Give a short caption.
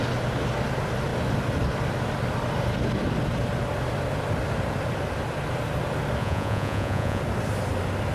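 Steady low rumble of heavy engines mixed with traffic noise, holding even throughout with no single event standing out.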